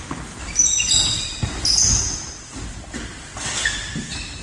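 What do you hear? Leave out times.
Indoor football being played: players' shoes squeak sharply and often on the hall floor, over thuds of the ball and running footsteps.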